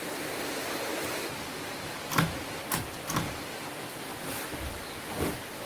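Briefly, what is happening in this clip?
Steady rush of flowing stream water.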